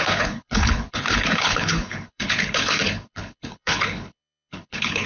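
Computer keyboard keys clicking in quick runs of keystrokes as text is typed, with a short pause about four seconds in.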